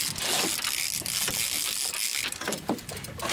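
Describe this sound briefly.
Fishing reel being cranked under the load of a hooked fish, its gears clicking, over a steady hiss of wind and water.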